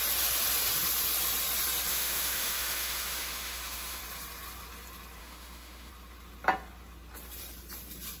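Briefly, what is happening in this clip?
Coconut milk sizzling as it hits a hot stainless-steel sauté pan of cooked onions and garlic.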